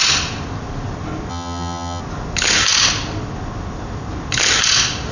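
A still camera's shutter firing three times, about two seconds apart, each a short, sharp mechanical click.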